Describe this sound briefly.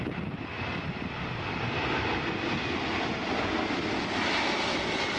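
Boeing 747-400's four turbofan engines at takeoff power, a jet roar that builds as it rolls and lifts off.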